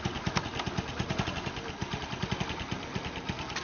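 Hero Honda motorcycle's single-cylinder four-stroke engine idling with a steady, rapid, even beat.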